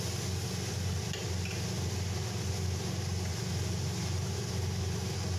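Steady low mechanical hum of commercial kitchen equipment, with an even faint hiss of the chilli paste frying in the wok.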